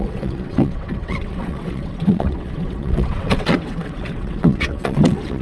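Boat's outboard motor running steadily at trolling speed, with wind noise on the microphone. About three and a half seconds in comes a quick run of sharp knocks and clicks on the boat.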